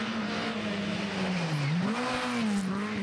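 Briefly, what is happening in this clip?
Rally cars, one of them a Ford Fiesta, driving flat out along a special stage, cut one pass after another. Their engines climb steeply in pitch and drop back again and again with each gearshift and lift off the throttle.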